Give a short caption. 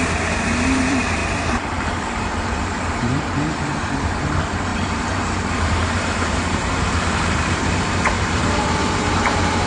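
Engine of a self-propelled track-relaying portal gantry running steadily as the machine moves along the rails carrying concrete sleepers, a constant low drone with a few faint metallic clicks.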